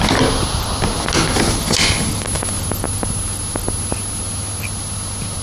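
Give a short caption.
A few light clicks and taps.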